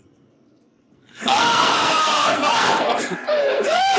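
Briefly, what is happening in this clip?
After a brief hush, several young men burst into loud shrieks and screams mixed with laughter, a shocked, disgusted reaction to something they have just seen.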